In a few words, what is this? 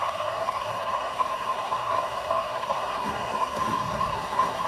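milling machine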